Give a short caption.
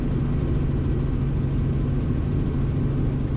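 Bell helicopter in flight, heard from inside the cabin: a loud, steady drone of engine and rotors with a strong low hum that does not change.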